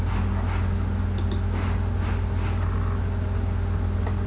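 Steady low electrical hum with a light hiss from the recording setup, and a few faint clicks about one and a half seconds in and again near the end.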